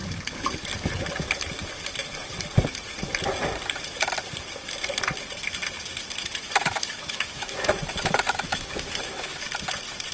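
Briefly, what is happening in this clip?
Underwater sound from a camera carried by a freediver.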